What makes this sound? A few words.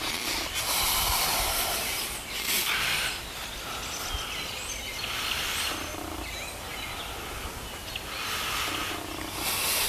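puppy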